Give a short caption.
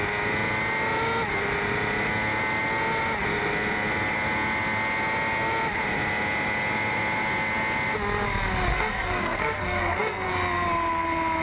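Racing motorcycle engine heard from its own onboard camera.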